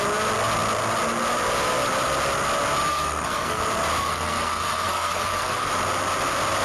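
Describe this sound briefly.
Mazda Capella race car's engine at racing speed, heard from inside the cabin, loud throughout.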